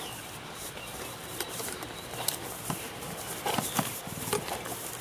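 Missouri Fox Trotter horse walking on grass under a rider: faint, irregular hoof thuds, with a few sharper knocks about two to four seconds in.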